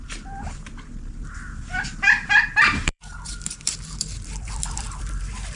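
A chicken clucking, a few quick loud clucks about two seconds in. Then a knife scraping scales off a carp, with scattered scrapes and clicks.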